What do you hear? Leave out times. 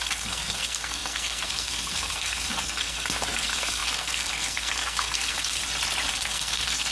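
Battered squid rings deep-frying in a pan of hot oil, sizzling steadily.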